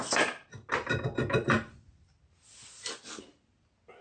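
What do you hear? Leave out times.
Metal clanks and knocks as a rusty rear brake rotor is hammered loose and pulled off the hub.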